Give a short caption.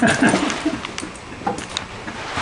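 Dachshund sniffing and scrabbling at a gap behind a speaker cabinet.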